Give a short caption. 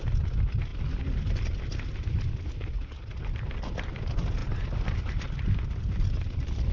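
Mountain bike rolling fast down a rocky, stony trail: a steady rumble of wind and tyres on the microphone, with many short clicks and rattles from stones and the bike clattering over rocks.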